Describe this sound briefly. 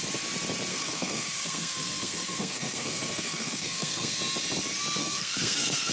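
Electric angle grinder with a sanding disc sanding a wooden turning as it spins on a lathe: a steady high motor whine over a sanding hiss. The pitch wavers as the disc bears on the wood.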